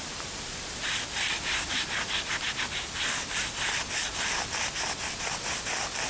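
A cloth rag rubbed back and forth against the rubber sidewall of a tyre, wiping off fresh spray-paint overspray, in quick, even strokes that start about a second in.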